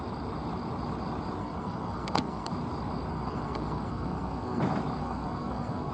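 A diesel railcar running in the distance, a low steady rumble, under insects chirping in an even high trill with a fainter pulsing chirp above it. A sharp click comes about two and a half seconds in.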